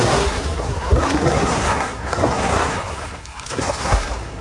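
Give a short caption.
Lake water splashing and lapping as a swimmer paddles along on an inflatable float, with wind on the microphone and a few small splashes and knocks.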